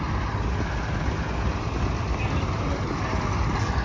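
Heavy diesel truck engines running steadily, a continuous low rumble, from the crane trucks recovering an overturned container lorry and the traffic held up around it.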